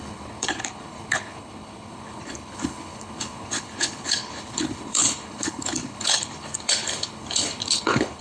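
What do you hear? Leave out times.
Hand tools clinking and scraping on metal as a transformer is taken apart on a steel workbench plate: a screwdriver and pliers working at its terminals, coils and laminated core. Irregular clinks and knocks.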